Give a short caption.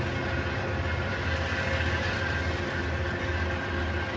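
Amtrak passenger train running on the rails: a steady rumble with wheels clacking rhythmically over the track.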